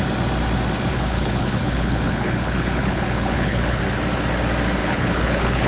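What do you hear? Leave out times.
Nissan Civilian bus's TD42 straight-six diesel idling steadily.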